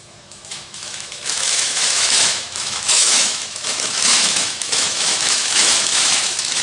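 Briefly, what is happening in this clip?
Plastic parcel packaging crinkling and rustling in irregular bursts as a delivery pouch is cut open with scissors and a plastic-wrapped garment is unwrapped and unfolded.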